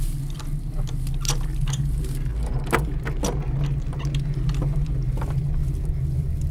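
Key turning in an old rusty padlock and the chain clinking against it, a series of small sharp metallic clicks and rattles over a steady low drone.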